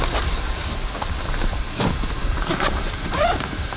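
Scattered light clicks and knocks of people moving about and handling gear, with a sharper click about two seconds in, over a low steady rumble.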